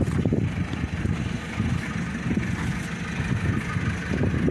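A steady low machine hum, like an engine running at idle, that holds level throughout.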